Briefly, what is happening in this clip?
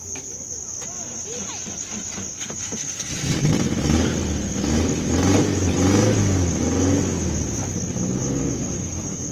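Crickets chirring steadily in a high, unbroken band.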